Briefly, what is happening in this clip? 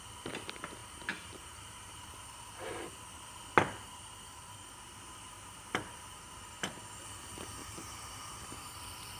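A wooden spatula rapped several times in quick succession against the rim of a stainless steel stockpot of thick soup. Scattered single clicks and knocks of kitchen utensils follow over a steady low hiss.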